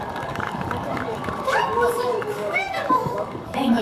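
Amplified stage-show voices over outdoor loudspeakers, with wide, swooping pitch, about halfway through.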